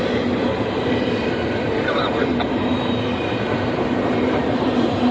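Double-stack intermodal freight train cars rolling steadily past a grade crossing, a continuous rumble of wheels on rail.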